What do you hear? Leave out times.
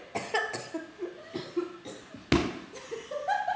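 Young people laughing, shrieking and coughing in bursts.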